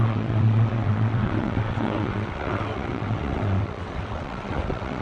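Two four-engine turboprop transports, C-130 Hercules, flying past in formation, a steady low propeller drone that drops off a little about four seconds in.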